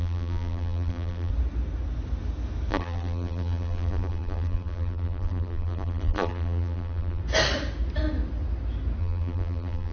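A steady low hum, with a few short clicks and a brief rustle as insulated wires with ring terminals are handled.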